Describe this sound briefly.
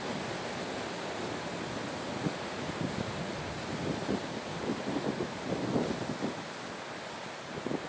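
Ocean surf breaking and washing in, a steady rush of water with wind buffeting the microphone.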